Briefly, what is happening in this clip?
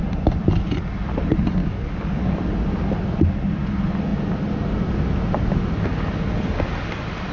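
A vehicle driving on a gravel dirt road, with a steady engine and tyre rumble.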